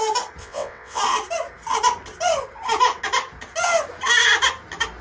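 Four-month-old baby vocalizing in a run of short, high-pitched sounds, about two a second, each rising and falling in pitch.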